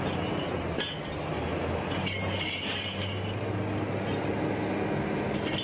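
A steady low machine hum with two spells of high metallic clinking and squealing, one midway and one near the end, and a single sharp click about a second in.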